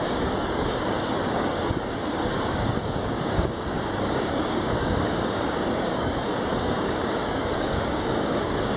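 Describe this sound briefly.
Tall waterfall plunging down a cliff face, close by: a loud, steady rush of falling water.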